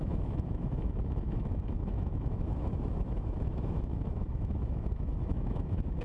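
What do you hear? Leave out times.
Steady rush of airflow over the hang glider's camera microphone during the final glide.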